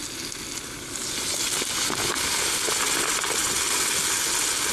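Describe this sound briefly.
Bacon and two eggs sizzling in a Captain Stag folding frying pan over a camping gas stove, with scattered crackles and pops.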